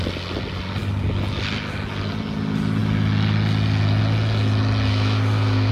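Off-road competition truck engine running with a steady drone; it gets louder about two and a half seconds in and holds there.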